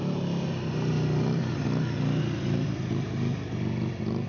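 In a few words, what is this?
motorcycle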